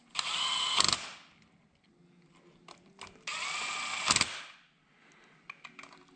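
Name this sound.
cordless drill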